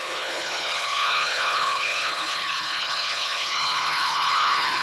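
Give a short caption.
Motorcycle engine with a Creampie muffler on a roller dyno, doing dyno pulls.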